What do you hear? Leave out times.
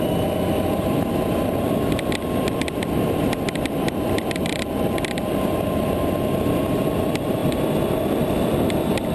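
Triumph Tiger 800 XCa's three-cylinder engine pulling steadily at cruising speed, under a dense rushing noise of wind and tyres on gravel.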